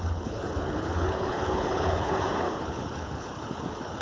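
A motor vehicle's engine running, with a low pulsing hum and a faint steady tone. It grows louder about a second in and eases off again near three seconds.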